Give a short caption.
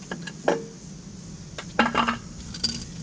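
Metal tools and car parts clinking and knocking as a front wheel hub and brake rotor are put back together: a dozen or so separate clanks, some ringing briefly.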